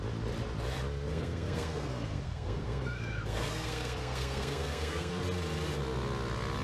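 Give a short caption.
Several motocross dirt bikes running together, their engines revved up and down again and again so that the rising and falling engine notes overlap.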